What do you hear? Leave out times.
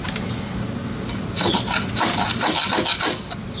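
Ferro rod struck with a metal striker over fatwood shavings: a few light scrapes.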